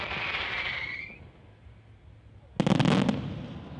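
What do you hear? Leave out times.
Aerial firework shells bursting overhead.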